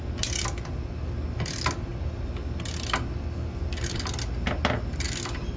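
Hand ratchet with a size-15 socket turning out a brake caliper bolt: a short burst of pawl clicks on each return swing, about five strokes a little over a second apart.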